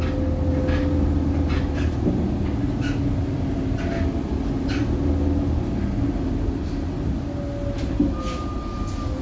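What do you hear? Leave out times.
Inside a moving city bus.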